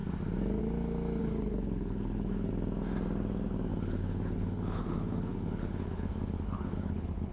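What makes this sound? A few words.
motorcycle engine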